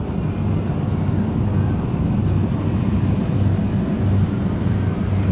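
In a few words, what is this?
store ambience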